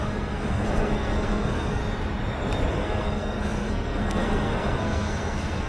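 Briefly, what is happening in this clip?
Steady machinery hum with a few constant tones, under an even wash of wind and water noise aboard a boat. A few faint clicks come through.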